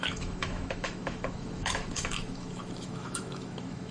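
Close-up eating sounds of a person chewing pieces of spicy oven-baked chicken: about ten small, sharp clicks and smacks at irregular intervals, with a faint steady hum beneath.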